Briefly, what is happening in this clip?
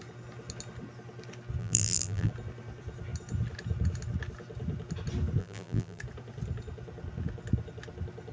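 Daiwa World Spin 4000 spinning reel's mechanism worked by hand.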